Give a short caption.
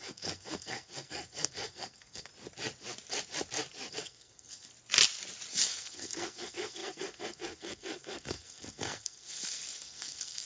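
Fiskars folding locking saw cutting through a thick old pine root in quick, steady back-and-forth strokes.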